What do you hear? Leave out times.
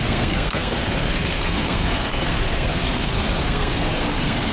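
Insect stridulating in a high, thin, steady buzz, running in long stretches broken by short gaps, over a low rumble with a few soft bumps.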